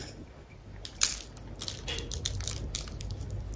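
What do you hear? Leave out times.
Coarse raw cane sugar being sprinkled over biscuit dough on a baking tray: faint, irregular crisp ticks and crackles.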